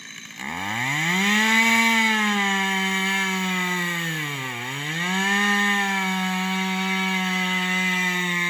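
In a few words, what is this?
chainsaw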